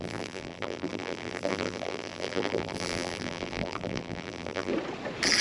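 Wind buffeting the microphone over water sloshing around a small fishing boat while a big fish is being played on the line. Near the end a loud, steady hiss starts suddenly.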